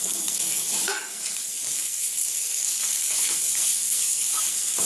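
Pepper chicken sizzling in a nonstick frying pan as a wooden spatula stirs it, scraping across the pan, with one sharper stroke about a second in.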